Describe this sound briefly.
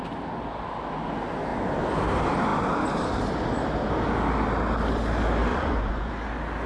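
Road traffic passing close by.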